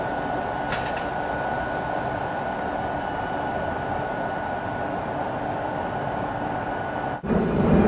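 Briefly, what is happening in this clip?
A steam locomotive working a train away from a stand.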